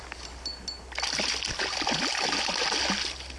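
Hooked brown trout thrashing and splashing at the surface of the river, starting about half a second in, over the river's flow.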